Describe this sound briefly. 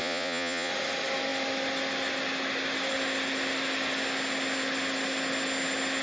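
Plunge router running on a guide rail, cutting a rebate in a wooden board.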